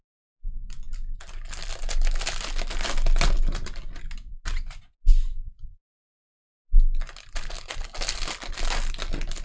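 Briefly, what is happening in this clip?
Trading cards and their pack wrappers being handled: rapid clicking and rustling as cards are flicked through, with some crinkling and tearing. It comes in three long stretches, each cut off abruptly into dead silence.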